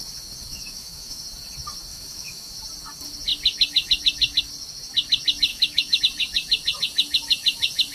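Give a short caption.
Outdoor insect and bird sounds.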